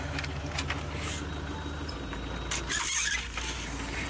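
An engine running steadily, its note shifting about two seconds in and stopping shortly before the end, with a short loud squeal about three seconds in.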